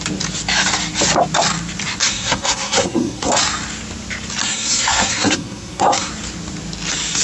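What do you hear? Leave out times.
Sheets of scrapbooking paper in a paper pad being turned over and smoothed down by hand.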